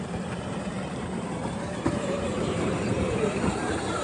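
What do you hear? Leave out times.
A Power Wheels ride-on Jeep drives over snow, its small electric motors and gearboxes whirring. Its 12-volt drive is running on an 18-volt battery.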